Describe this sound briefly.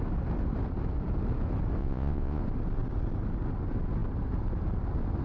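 Wind buffeting the microphone of a moving motorcycle, a loud, steady rumble with the bike's engine running underneath.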